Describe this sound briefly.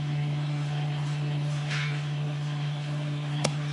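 A steady low hum throughout.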